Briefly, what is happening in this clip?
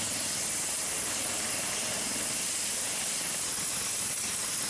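HAL Light Combat Helicopter running on the ground with its rotors turning: its twin Shakti turboshaft engines give a loud, steady high whine over a low hum and wash of rotor noise.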